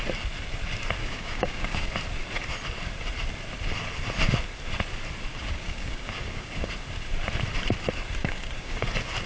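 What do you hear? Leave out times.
Mountain bike rolling over a dirt trail: a continuous low rumble of the tyres on the ground, with irregular sharp clicks and knocks as the bike rattles over bumps.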